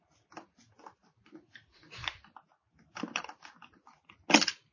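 Small metal carburetor parts being handled and taken apart by hand on a bench: scattered light clicks and clinks, with a louder knock about four and a half seconds in.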